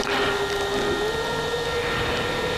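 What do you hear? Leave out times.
A steady mechanical hum over a hiss.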